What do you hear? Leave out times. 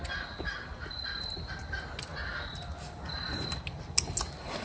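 Crows cawing in the distance.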